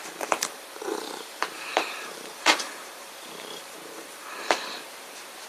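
Domestic cat purring softly, broken by a handful of sharp clicks and taps, the loudest about two and a half seconds in.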